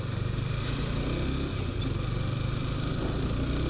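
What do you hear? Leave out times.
Yamaha R15 V4's 155 cc single-cylinder engine running as the motorcycle moves off and speeds up.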